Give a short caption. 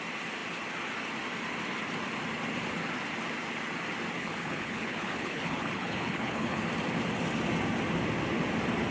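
Steady mechanical rumble of vehicle engines running, building slightly.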